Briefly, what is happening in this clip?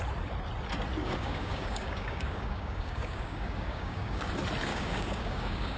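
Sea water sloshing and splashing, with wind rumbling on the phone's microphone.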